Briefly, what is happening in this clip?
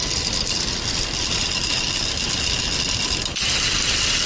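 Small battery-powered electric motor driving a K'nex plastic gear train.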